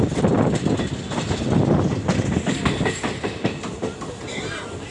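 Passenger train running at speed, heard from an open coach doorway: a loud steady rumble of the wheels with many sharp, irregular clicks as they pass over rail joints and points.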